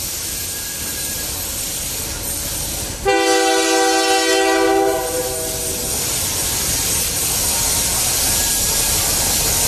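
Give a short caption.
Diesel freight locomotive's air horn sounding three long blasts.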